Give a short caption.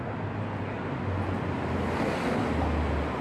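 Street traffic noise.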